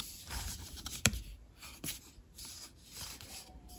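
Paper and tissue paper rustling and rubbing under hands as a homemade black paper cutout is handled, with one sharp tap a little over a second in.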